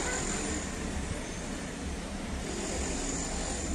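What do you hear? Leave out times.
Steady outdoor street background noise: a continuous low rumble with hiss.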